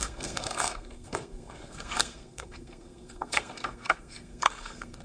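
Pages of a hardcover picture book being turned by hand: faint paper rustling with a handful of soft taps and crinkles spread through.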